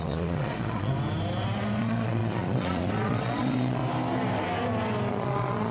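Several stock-car engines revving at once, each pitch rising and falling, one over another, as the cars accelerate and lift off around the track.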